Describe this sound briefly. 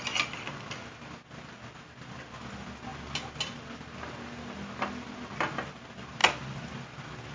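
Metal fork and knife clicking and scraping against a ceramic plate in scattered short taps while a pancake is cut.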